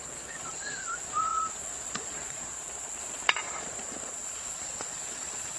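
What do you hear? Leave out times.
Steady high-pitched insect chorus of crickets or cicadas.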